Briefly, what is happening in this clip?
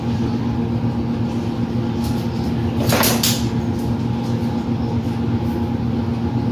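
A steady low hum throughout, with faint short scratches of a felt-tip marker colouring in on paper.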